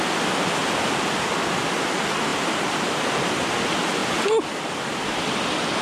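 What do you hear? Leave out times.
Steady rushing of a mountain creek in flood, high fast water running over rocks.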